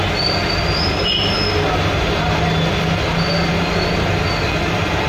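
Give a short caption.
Hot air rework station blowing a steady stream of hot air onto a phone board to solder the eMMC chip back in place.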